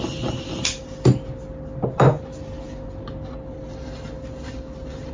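Handheld butane blowtorch hissing, cut off with a click about a second in. Two sharp knocks of tools being handled follow, the second louder.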